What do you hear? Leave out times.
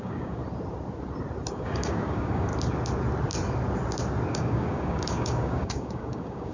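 Scattered sharp clicks, some in quick clusters, over a faint steady low hum.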